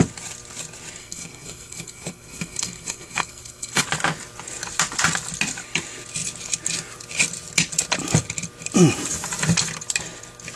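A screwdriver working screws out of a cast-metal Holley 1904 one-barrel carburetor, making scattered metallic clicks, taps and scrapes as the tool and parts are handled, with a few sharper clicks.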